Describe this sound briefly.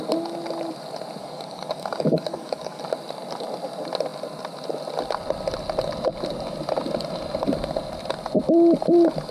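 Underwater sound picked up by a GoPro in its housing inside a crab trap: a constant crackle of fine clicks, with a handful of short, low, hooting calls. Two of the calls come as close pairs.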